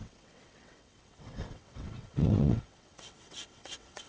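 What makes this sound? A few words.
breathing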